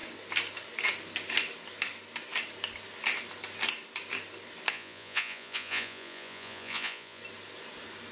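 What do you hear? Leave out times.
Hand-held seasoning mill twisted over a pot.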